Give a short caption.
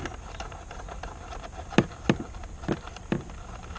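A 10 mm wrench working the tail light's mounting screw loose: irregular light metallic clicks and taps.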